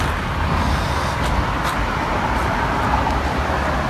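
Wind on a phone's microphone: a low, uneven rumble, with a few faint ticks from the phone being handled.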